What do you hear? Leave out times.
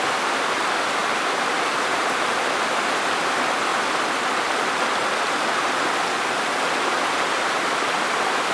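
Shallow rocky mountain stream pouring over small cascades and around boulders: a steady, unchanging rush of splashing water.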